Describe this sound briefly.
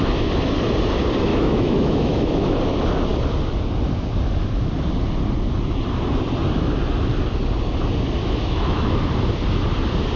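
Ocean surf breaking and washing up the shore, a steady rushing noise, with wind buffeting the microphone.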